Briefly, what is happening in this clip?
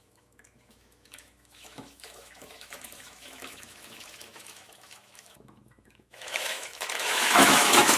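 Water running into a plastic cooler tub.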